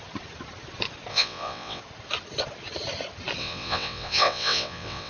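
Close-miked eating sounds: chewing with soft wet mouth clicks and smacks, scattered irregularly, and one sharper, louder click a little past the middle.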